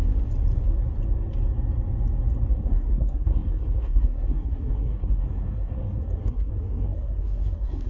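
Inside the cabin of a 2010 Land Rover Freelander 2 driving slowly on a rough country lane: a steady low rumble of engine and tyres, with a faint even engine hum above it.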